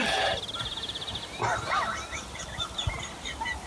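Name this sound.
wild turkey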